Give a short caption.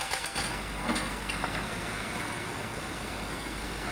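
A JCB 3DX backhoe loader's diesel engine runs steadily.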